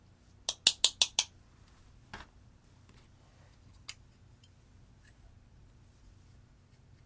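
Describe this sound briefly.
Small metal spatula scraping pressed eyeshadow out of plastic palette pans.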